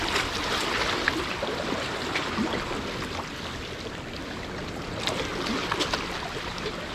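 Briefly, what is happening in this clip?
Rough sea surging and washing against jetty rocks, with wind buffeting the microphone.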